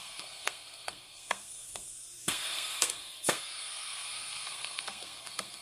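Belt-testing rig cyclically loading a padded hip belt on a pelvis-shaped test fixture: a steady hiss with repeated sharp clicks and knocks from the steel shackle and fixture, roughly every half second, the loudest about two and three seconds in.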